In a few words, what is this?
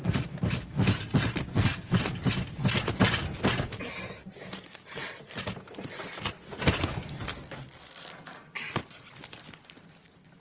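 handcuffs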